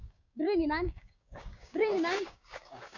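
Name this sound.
woman shouting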